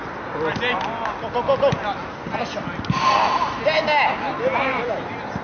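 Football players calling out to one another over thuds of a football being kicked, the sharpest kick about two and a half seconds in.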